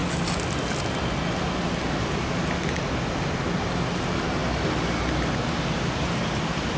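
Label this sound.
ambient noise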